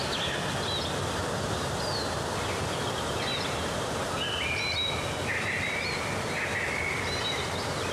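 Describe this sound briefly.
Steady rushing of a waterfall.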